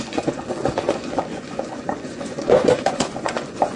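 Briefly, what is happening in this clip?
Vegetable soup simmering in a pot, a steady crackle of small bubbles popping.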